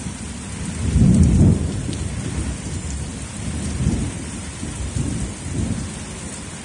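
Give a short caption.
Heavy rain falling steadily.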